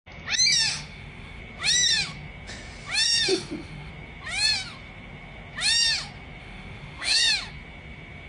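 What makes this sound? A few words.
cat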